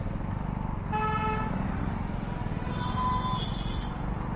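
A vehicle horn honks once, briefly, about half a second in, and a fainter, higher horn sounds near the middle. Underneath, a motorcycle engine runs steadily with road noise as the bike rolls through traffic.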